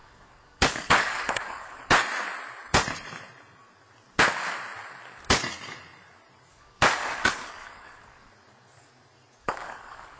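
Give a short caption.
Aerial consumer fireworks going off overhead.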